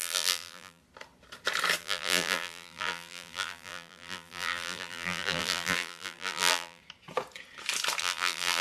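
A cardboard Jell-O pudding box being torn open by hand and its inner paper packet pulled out: irregular crinkling, tearing and rustling of cardboard and paper, with sharp snaps here and there and a dense run of rustling near the end.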